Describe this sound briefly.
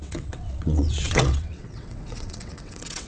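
Small plastic bags of metal battery-cable lugs crinkling and rustling as they are handled and opened, with the lugs clicking against each other.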